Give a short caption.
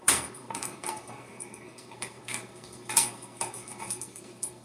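Scattered light clicks and clinks as a GFI receptacle is handled and a copper wire is loosened and unhooked from its terminal screw.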